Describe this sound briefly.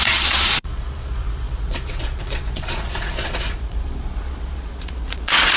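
Shrimp toast (menbosha) deep-frying in a pan of oil.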